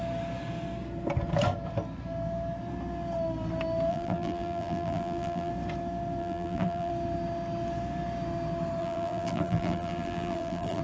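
JCB backhoe loader working, its diesel engine running steadily under load with a constant whine on top, as the backhoe digs soil and dumps it. Sharp metallic knocks about one and a half seconds in, and again a couple of seconds before the end.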